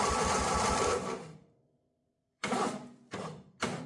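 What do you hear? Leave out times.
Briggs & Stratton twin-cylinder lawn tractor engine cranked over by its starter in two bursts.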